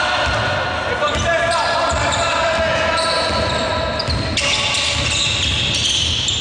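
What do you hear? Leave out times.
Sounds of a basketball game in a large indoor hall: a basketball bouncing on the court and players' voices calling out.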